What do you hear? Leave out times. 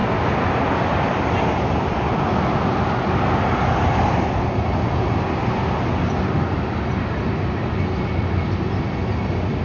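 A long freight train of tank cars rolling past, a steady rumble of wheels on rail. Road traffic is mixed in.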